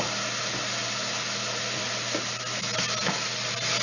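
Diced eggplant sizzling in hot oil in a stainless steel pot on an induction cooktop as its moisture cooks off, over a steady low hum. From about halfway in, a wooden spatula stirs and knocks against the pot.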